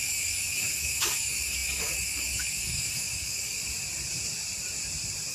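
Steady, high-pitched shrilling of insects in a chorus, over a faint low rumble, with a couple of soft ticks.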